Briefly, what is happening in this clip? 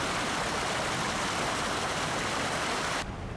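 A boat engine running with a steady low drone.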